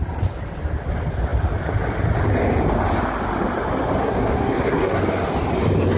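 Passing road traffic, including a front-end loader, with tyre noise on a wet, slushy road. The sound swells about one and a half seconds in and stays strong as the vehicles go by close. Wind rumbles on the microphone throughout.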